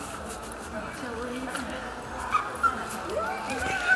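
Mall ambience: background voices of shoppers and scattered footsteps and clicks, with two sharp knocks a little after halfway.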